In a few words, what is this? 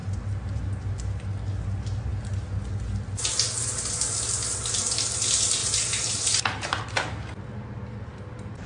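running water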